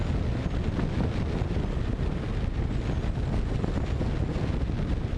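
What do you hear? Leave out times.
Steady, heavy wind noise buffeting the microphone of a motorcycle riding at road speed.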